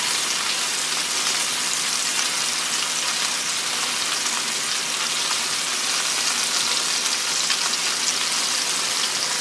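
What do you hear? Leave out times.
Meatballs frying in hot oil in a cast-iron skillet: a steady crackling sizzle.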